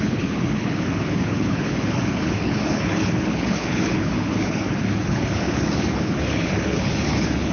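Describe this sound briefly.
Engines of several go-karts lapping a circuit, a steady continuous drone.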